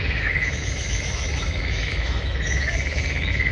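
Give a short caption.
A chorus of frogs calling.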